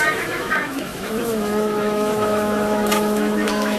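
Voices, then about a second in a long, steady note on one pitch begins with a short upward slide and is held for about three seconds.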